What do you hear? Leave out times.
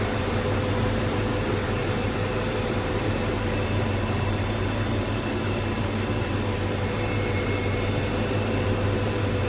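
MD 500E helicopter in flight on approach, heard from inside the cockpit. Its turboshaft engine and rotor make a loud, steady deep drone with a thin high turbine whine running through it.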